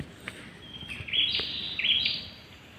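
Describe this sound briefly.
A bird calling in three short high notes, the last two close together, over a few faint clicks.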